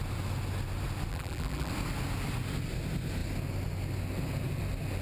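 Single-engine jump plane's engine and propeller running steadily, a constant low drone heard from inside the cabin with wind rushing past the door.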